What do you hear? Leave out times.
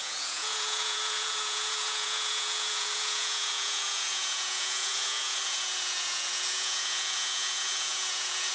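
Small handheld rotary tool starting up and running with a steady, slightly wavering whine, its abrasive wheel grinding and polishing the brass case of an old petrol lighter.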